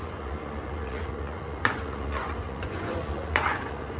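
Spatula stirring curry in a kadhai while curd is poured in, with a couple of sharp clinks against the pan about two seconds in and again near the end, over a steady low hum.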